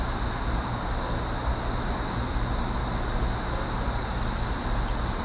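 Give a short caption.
Steady outdoor background noise: a low, even rumble of the kind distant traffic makes, with a steady high-pitched hiss above it.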